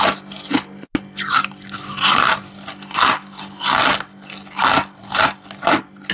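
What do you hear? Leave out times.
Thick, snowy freezer frost being scraped with a flat scraper.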